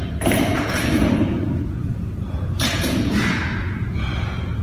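Two thuds with a metallic clatter, one at the start and one about three seconds in, from loaded barbells and their plates, over a steady low gym rumble.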